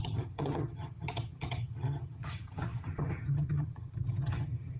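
Typing on a computer keyboard: irregular key clicks, with a quicker, heavier run of keystrokes about three and a half to four and a half seconds in, as a password is entered.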